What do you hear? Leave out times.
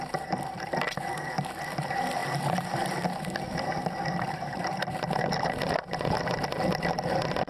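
Bicycle rattling and clicking as it is ridden over a rough dirt trail, with a dense, irregular run of clicks throughout.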